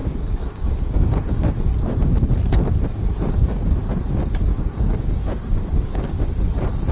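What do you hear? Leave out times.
Wind buffeting the microphone of a Fly6 rear-facing bicycle camera-light while riding, a loud unsteady low rumble, with scattered faint clicks.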